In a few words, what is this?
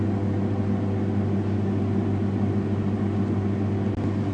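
machine hum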